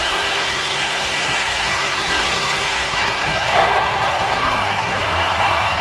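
Arena goal horn blaring over a cheering crowd after a goal. The horn cuts off about three and a half seconds in, and the crowd cheering swells and carries on.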